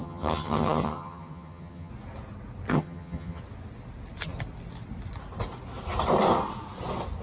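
Corrugated steel shutter panels scraping and clanking as they are worked loose by hand. There is a scrape about a second in, a single sharp knock about three seconds in, and a louder scraping clatter a little after six seconds.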